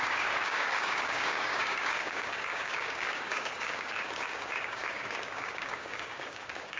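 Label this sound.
audience applause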